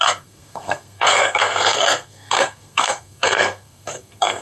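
A hand raking flour and salt around a glazed earthenware dish, fingers scraping through the dry flour and against the clay. The strokes are short and dry and come a couple each second, with one longer stroke about a second in.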